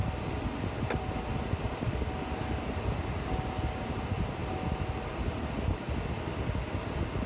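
Steady road and engine rumble inside a moving car, heaviest in the low end. A faint steady whine runs under it for about the first five seconds, and a single sharp click comes about a second in.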